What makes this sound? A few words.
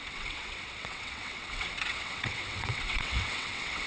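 river rapids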